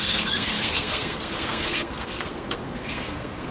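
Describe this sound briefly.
Match-fishing pole being shipped back toward the bank.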